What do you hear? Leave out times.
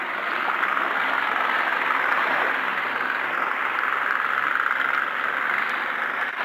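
Outboard motor running steadily as a small runabout gets under way.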